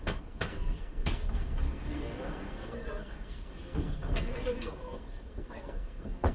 cologne, strassenbahnfahrt, nächster halt, frankfurt
soundmap:köln/ nrw
fahrt mit der strassenbahn, hier temporär u-bahn, linie 1, abends, nächster halt höhenberg, frankfurter strasse - hier wieder über tage
project: social ambiences/ listen to the people - in & outdoor nearfield